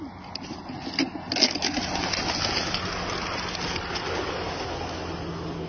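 Knocks from pigeon crates being opened, then a flock of homing pigeons taking off, a dense rush of wing flapping, over a steady low hum.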